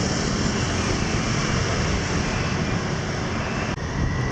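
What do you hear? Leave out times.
Wind rushing over the microphone while cycling in city traffic, with the noise of cars and motorbikes on the road. The sound changes abruptly a few times.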